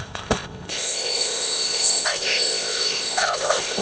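Dyson V11 cordless stick vacuum running steadily with a high motor whine, switching on about a second in. A few brief squeaks slide in pitch midway and near the end.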